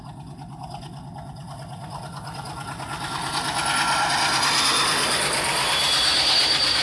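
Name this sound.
train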